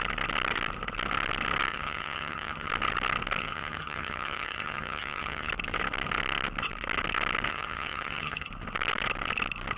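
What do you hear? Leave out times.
Mountain bike ridden fast over a leafy forest trail, heard through an action camera riding along: a continuous rush of wind and rolling noise, with frequent rattles and jolts over bumps.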